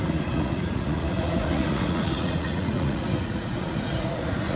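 Freight train of double-stack container well cars rolling steadily past: continuous noise of steel wheels running on the rails.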